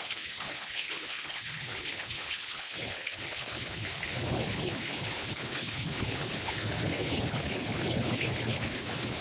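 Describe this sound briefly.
Heavy storm precipitation falling in a hailstorm: a steady, dense patter of many small impacts, with a low rumble at times.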